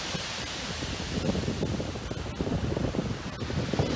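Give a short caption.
Heavy beach-break surf crashing and washing up a shingle beach, with strong wind buffeting the microphone.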